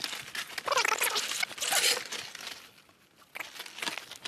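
Rustling and scuffing from handling and carrying a prehung entry door, with feet shuffling, and a louder rustle a little over one and a half seconds in.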